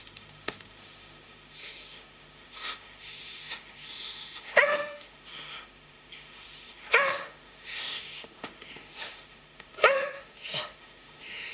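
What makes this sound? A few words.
dog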